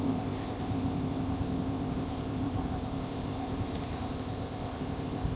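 A steady low hum and rumble of machine-like background noise, with a constant tone in it and no sudden sounds.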